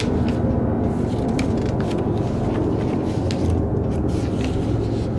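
Sheets of old paper and newspaper clippings being handled and turned over, a string of short crisp rustles, over a low steady drone.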